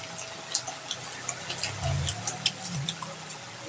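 Close-miked eating by hand and chewing: a scatter of small mouth and finger clicks, with one low dull thump about two seconds in.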